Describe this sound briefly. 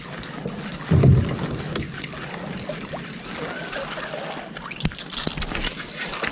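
Baitcasting reel in use from a small boat: line hisses off the spool on two casts, with sharp clicks as the reel engages, and the reel is cranked in between. Water laps against the hull throughout.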